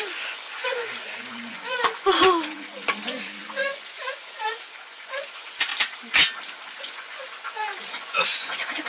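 Cooking at an open wood fire: a steady hiss and sizzle with sharp clicks and knocks from the fire and pots, under soft, scattered voices.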